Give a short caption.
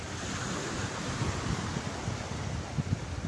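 Small waves breaking and washing up a sandy beach.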